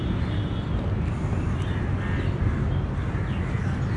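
Outdoor background noise, a steady low rumble, with a few short bird calls over it.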